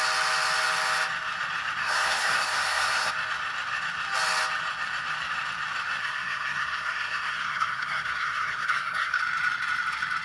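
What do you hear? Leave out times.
A DCC sound decoder plays a GE Dash 8-40C diesel locomotive idling, tinny through a tiny 9 × 16 mm speaker.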